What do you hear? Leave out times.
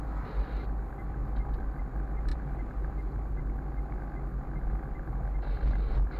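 Car engine and road rumble heard from inside the cabin as the car pulls away from a stop.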